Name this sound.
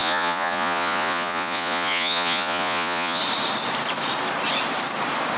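bird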